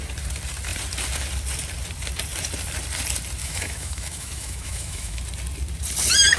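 Dogs eating scattered food, with many small clicks and crunches, and a brief high-pitched squeal about six seconds in.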